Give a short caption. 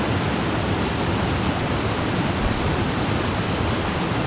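Small stream rushing steadily over rocks, a constant even rush of water.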